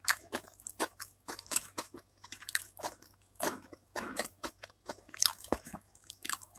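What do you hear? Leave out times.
A person chewing and smacking food close to the microphone, in a run of many short, irregular clicks and wet mouth noises.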